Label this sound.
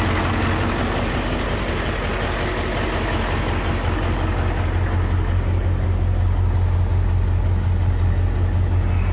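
truck engine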